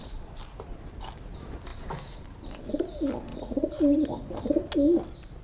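Light clicks of someone chewing raw vegetables. About two and a half seconds in, a dove gives a low, wavering, repeated coo for about two seconds, the loudest sound.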